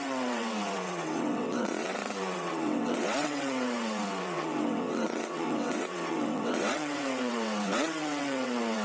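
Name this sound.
motorcycle engine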